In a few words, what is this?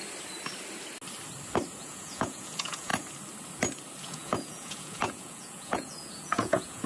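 post pounding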